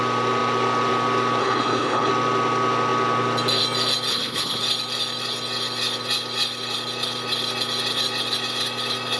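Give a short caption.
Milling machine running a small slotting cutter with some teeth missing through a brass part: a steady motor and spindle hum with a fast, gritty cutting chatter.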